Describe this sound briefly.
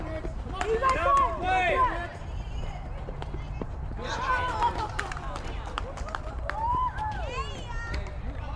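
Voices of players and spectators calling out at a youth baseball game, too distant to make out, over steady outdoor background noise.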